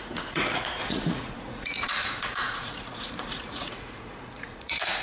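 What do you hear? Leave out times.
Metal clinks and clicks from the hydraulic oil tank's cap and filter hardware being fitted and turned by hand.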